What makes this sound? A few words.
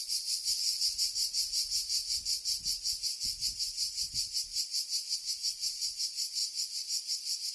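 cicada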